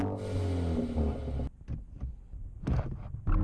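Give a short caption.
Turbocharged car engine revving and accelerating in a few short cuts.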